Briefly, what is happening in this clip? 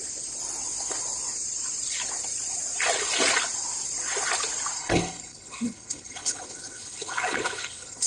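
Insects chirring steadily throughout.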